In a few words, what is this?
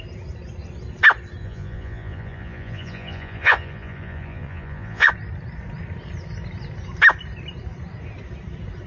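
francolin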